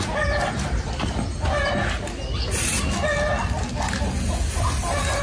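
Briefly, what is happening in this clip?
Chickens clucking in short repeated calls.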